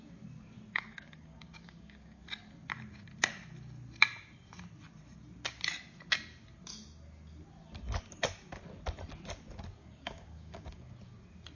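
Irregular plastic clicks and taps as a power window switch unit is handled and worked out of the switch opening in a car door trim panel, the sharpest about four seconds in, with a duller knock about eight seconds in.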